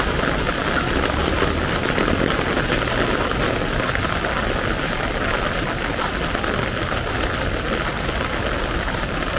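Steady rain falling on a wet paved street and surrounding surfaces, an even hiss of drops. A single sharp tap stands out about two and a half seconds in.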